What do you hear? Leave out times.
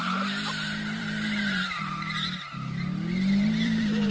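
FSO Polonez with a 1.4 16-valve engine revving up and down while its tyres squeal in long skids on concrete. There are two long bouts of squealing with the engine working hard, and a calmer stretch of engine revving between them.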